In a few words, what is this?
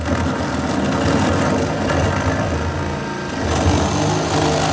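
power drill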